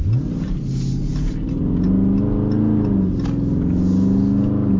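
Dodge Charger Scat Pack's 392 (6.4-litre) HEMI V8 accelerating away, heard from inside the cabin: the engine note climbs, drops twice as the automatic gearbox upshifts, then holds steady.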